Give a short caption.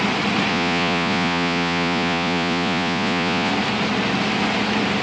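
HO scale model freight train running on the track: a steady whir and hiss of the cars' wheels rolling on the rails and the locomotive's small electric motor, with a faint hum underneath.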